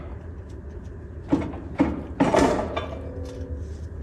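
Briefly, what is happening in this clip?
Scattered metallic clanks and knocks of tool work on a truck's transmission and transmission jack.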